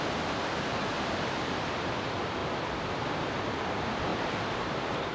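Gullfoss waterfall rushing, a steady, even wash of loud water noise.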